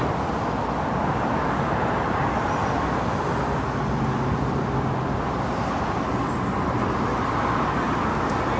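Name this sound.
traffic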